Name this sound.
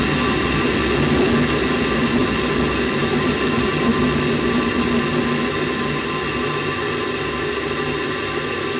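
space shuttle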